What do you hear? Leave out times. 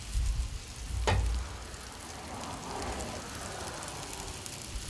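Burger patties, buns and potatoes sizzling on a hot flat-top griddle, a steady frying hiss with low rumbles coming and going.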